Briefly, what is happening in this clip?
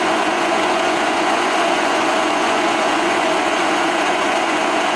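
Television static: a steady, unbroken hiss of white-noise snow with little bass.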